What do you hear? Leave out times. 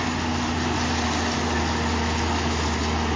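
Heavy diesel trucks passing close and pulling away, their engines running with a steady low drone.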